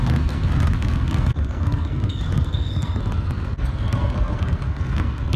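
Many basketballs being dribbled at once on a hardwood gym floor, an overlapping, irregular patter of bounces ringing through the large hall. A few short high squeaks come in around the middle.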